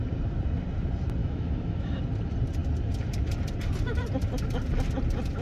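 Steady low road-and-engine rumble inside a moving pickup truck's cab. From about halfway through, a run of quick small clicks and wet sounds as a small dog licks at a plastic iced-coffee cup.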